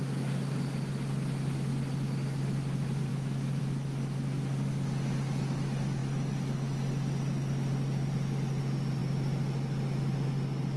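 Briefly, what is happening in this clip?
Helicopter in flight, heard from inside the cabin: a loud, steady drone of rotor and engine.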